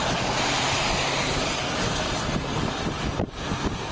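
Steady rushing wind and road noise heard from inside a moving car driving through strong storm winds, becoming more uneven with a brief knock about three seconds in.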